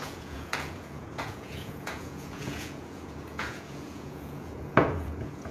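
Light knocks and clicks as a tablet in a folding case is handled on a table, with one sharper, louder knock about four and a half seconds in.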